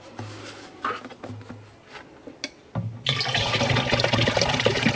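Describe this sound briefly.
A few knocks and clunks of handling.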